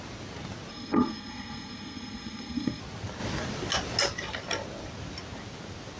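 A few short, sharp clicks and taps over quiet room tone: one about a second in, then a quick cluster of clicks about four seconds in.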